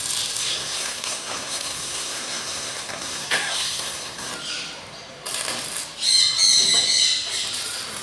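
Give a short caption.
Gas cutting torch hissing steadily as its flame works on a steel frame, with several brief, louder high-pitched bursts.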